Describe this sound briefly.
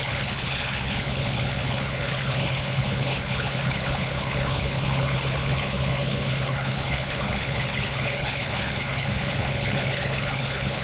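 Massey Ferguson tractors' diesel engines running hard under heavy load, a steady, even drone with no change in pitch.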